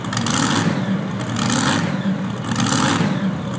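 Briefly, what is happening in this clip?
Supercharged mini rod pulling-tractor engine running hard at high revs under load, its pitch slowly climbing.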